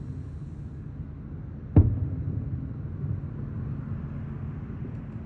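A single aerial firework shell bursting with one sharp boom about two seconds in, over a steady low background rumble.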